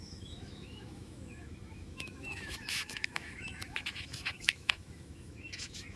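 Small birds chirping with short, quick calls, mixed with scattered sharp clicks that cluster in the middle and near the end, over a steady low rumble.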